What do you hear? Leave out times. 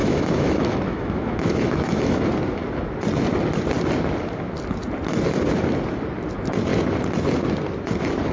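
Fireworks display: a dense, continuous run of sharp bangs and crackles from bursting aerial shells.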